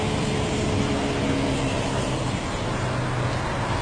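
Steady road-vehicle engine and traffic noise with a low engine hum.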